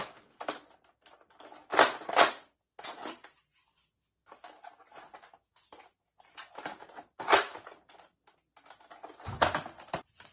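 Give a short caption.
Plastic toy blasters being handled and reloaded.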